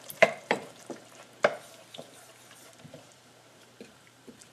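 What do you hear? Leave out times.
Chopped vegetables sizzling in oil in a stainless steel skillet while a wooden spoon stirs them, with frequent knocks and scrapes of the spoon against the pan.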